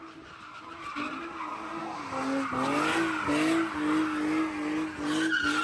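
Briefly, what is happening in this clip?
Nissan 350Z's V6 held at high revs while it spins donuts, its tires squealing and smoking on the asphalt. The engine note and tire noise swell in four loud surges, each time the car comes round.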